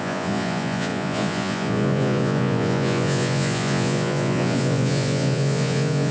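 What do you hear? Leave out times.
Street noise with an engine running close by.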